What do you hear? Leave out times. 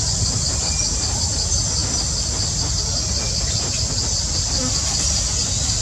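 Steady chorus of forest insects: a continuous high-pitched buzz with a fine, rapid pulse, over a low steady rumble.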